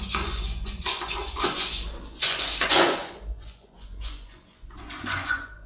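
Metal clinks and scrapes of a lock-picking tool and pliers being handled, as the impression pick is withdrawn from the lock cylinder held in a vise. A run of irregular scrapes and clicks, loudest in the first half and tailing off.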